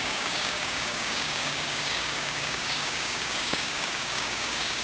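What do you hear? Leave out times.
Steady rain falling on leaves and grass, with a few sharper drips.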